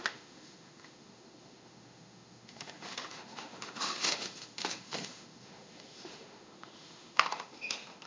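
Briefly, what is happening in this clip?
Scattered light clicks and knocks of toy play food being handled and set down on a wooden table.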